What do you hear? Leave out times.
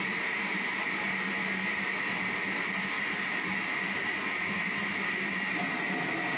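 Large horizontal band sawmill running steadily, its blade sawing through a log on the carriage.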